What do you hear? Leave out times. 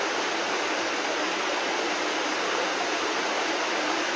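Steady rainfall: an even hiss without breaks or changes.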